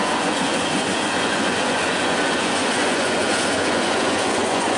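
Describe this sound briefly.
Freight train passing close by.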